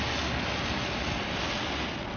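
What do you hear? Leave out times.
Oxy-acetylene welding torch fitted with a number 4 tip, its flame burning with a steady rushing roar.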